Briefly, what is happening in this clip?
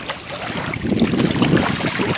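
Small lake waves lapping and splashing in a steady, choppy wash.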